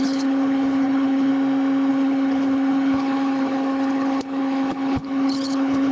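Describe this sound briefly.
Steady droning hum inside a vehicle cab, a strong even tone with its overtones.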